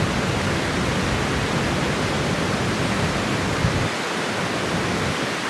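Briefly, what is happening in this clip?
Water rushing over a low weir and rocks as a steady, unbroken wash of noise.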